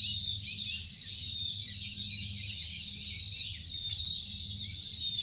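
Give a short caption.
Many birds singing at once: a dense, overlapping chorus of chirps and trills that runs on without a break, over a faint steady low hum.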